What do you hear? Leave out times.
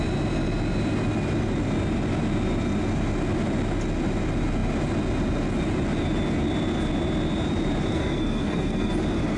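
Cabin noise of a Boeing 767-200 as it touches down and rolls out on the runway: a steady, loud jet roar.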